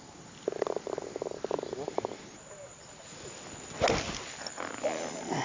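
A golf ball struck by a club about four seconds in: a single sharp crack, the loudest sound here, from a shot that was pulled. Earlier, for about a second and a half, a frog croaks in a quick run of pulses. A steady high insect drone sits under it all.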